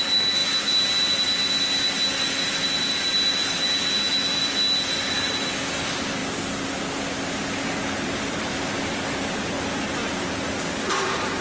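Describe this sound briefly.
Interwood LSC1300 timber bridge loader and its roller conveyors running.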